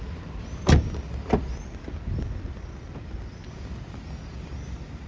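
A Skoda Fabia car door shutting with a solid thud about half a second in, then a second, sharper knock and a few lighter clicks of door handles and latches.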